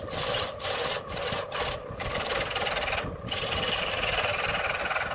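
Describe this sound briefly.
Electric wood lathe spinning a large log while a hand-held gouge cuts into it: a steady hum under the scraping hiss of wood being shaved off.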